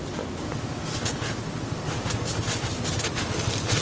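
Soft crackling of a bread bun's baked crust under the fingers as hands grip and squeeze a shio anpan (salty red bean bun) to pull it apart: a sharp click at the start, then scattered faint crackles that grow denser and louder near the end as the bun starts to tear.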